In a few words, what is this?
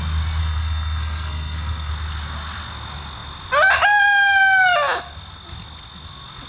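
rooster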